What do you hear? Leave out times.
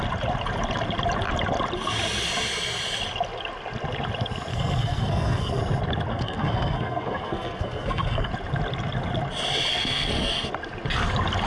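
Scuba diver breathing through a regulator underwater.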